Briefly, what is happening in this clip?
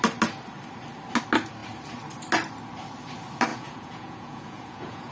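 Sharp taps and knocks around a stainless steel mixing bowl as flour is emptied into it.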